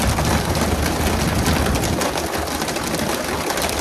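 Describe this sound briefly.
A boat's engine running steadily under a constant rushing hiss.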